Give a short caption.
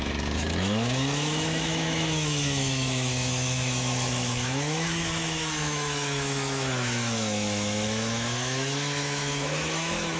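Two-stroke gas cut-off saw running at high revs, its engine pitch rising and dipping as the abrasive disc bites into the steel truck frame, with a harsh grinding hiss from the cut.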